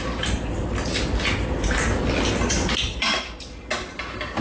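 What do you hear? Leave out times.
Chopsticks and metal spoons clinking and scraping against bowls and a pan while two people eat, in short irregular clicks.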